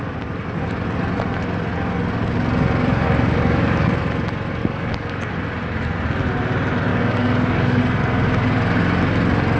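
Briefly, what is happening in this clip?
Side-by-side utility vehicle's engine running as it drives along a sandy dirt trail, its note swelling and easing in waves with the throttle.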